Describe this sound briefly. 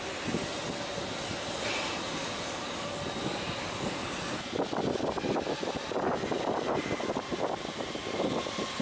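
Boeing 777 jet engines running at low power on the ground, a steady rush with a faint whine.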